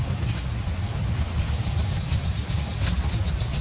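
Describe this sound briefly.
Steady high-pitched insect drone of the forest over a low rumble, with a few faint clicks and knocks as bamboo poles are handled and tied.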